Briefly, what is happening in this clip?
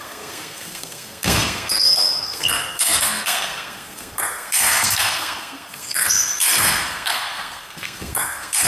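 Table tennis rally.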